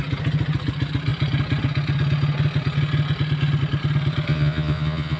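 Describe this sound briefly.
Honda EX5 Dream's single-cylinder four-stroke engine, bored to 56mm, idling with a fast, even beat just after being started following long storage.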